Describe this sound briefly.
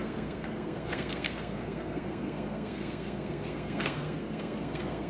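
Newspaper crinkling and rustling under puppies' paws as they scamper and wrestle on it, in scattered short crackles.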